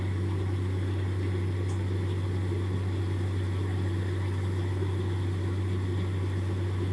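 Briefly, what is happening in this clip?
Borewell drilling rig's engine running steadily.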